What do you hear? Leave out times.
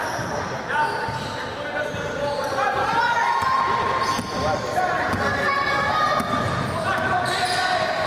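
Basketball game in a gym: a ball bouncing on a hardwood court under a steady mix of players' and spectators' voices.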